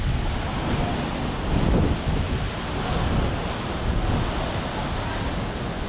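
Wind buffeting the microphone over the steady splashing of a multi-jet plaza fountain.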